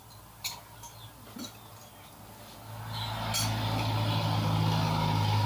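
A motor vehicle's engine running, growing louder about halfway through and easing off near the end.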